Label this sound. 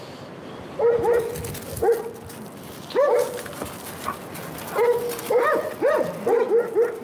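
dog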